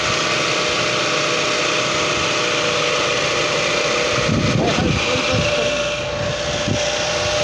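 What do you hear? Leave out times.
Car's four-cylinder engine idling under the open hood, a steady running sound with a steady whine over it.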